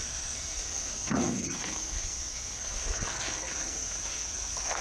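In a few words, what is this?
canoe paddle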